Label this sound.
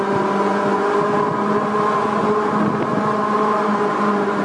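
car engine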